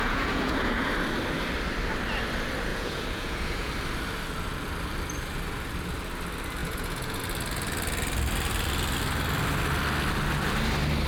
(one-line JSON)
{"title": "Dongyuan St., East Dist., Hsinchu City - The morning street", "date": "2017-09-21 06:10:00", "description": "The morning street, traffic sound, Birds sound, Binaural recordings, Sony PCM D100+ Soundman OKM II", "latitude": "24.80", "longitude": "120.98", "altitude": "29", "timezone": "Asia/Taipei"}